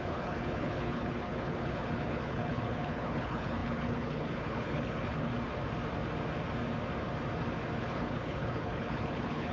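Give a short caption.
Shopsmith Mark V 520 running steadily with its sanding disc spinning.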